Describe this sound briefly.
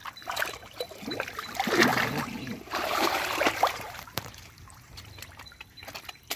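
Shallow muddy water splashing and sloshing in irregular bursts as hands dig through the mud and lift out catfish, with a couple of short low voice-like sounds.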